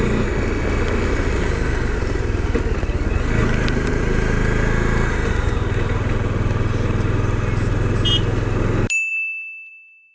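Motorcycle engine running steadily at an even cruising speed, heard from the rider's seat along with a steady rush of noise. About eight and a half seconds in, the sound cuts off abruptly and a single bell-like ding rings and fades away.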